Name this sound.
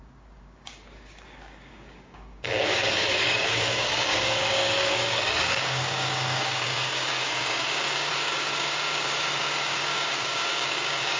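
electric drill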